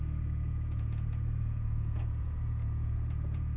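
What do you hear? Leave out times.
Small outboard motor running at low speed.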